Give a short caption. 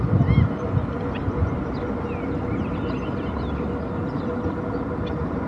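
Outdoor wetland ambience.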